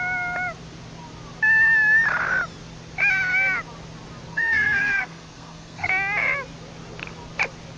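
A person imitating a cat's meow with their teeth and pushed-out lips: about seven short, high, meow-like squeaks, each about half a second long, some arching up and down in pitch.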